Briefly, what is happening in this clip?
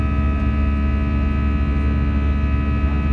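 Airbus A321 cabin noise during the climb after takeoff: a steady, loud drone of the jet engines and airflow, with several steady whining tones over a deep rumble.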